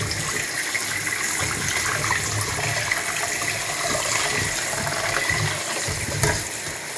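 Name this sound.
frying pan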